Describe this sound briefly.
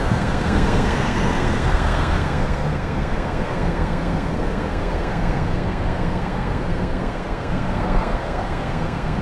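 Motorcycle riding: wind rushing over a helmet-mounted action camera's microphone, with the motorcycle's engine running steadily underneath.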